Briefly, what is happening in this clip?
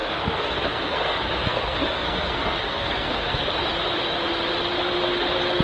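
Steady rush and trickle of creek water heard with the camera submerged in the stream.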